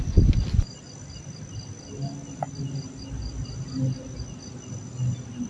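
Crickets chirping in a steady pulse, about three chirps a second, over a continuous high trill. A loud rustle of handling fills the first second.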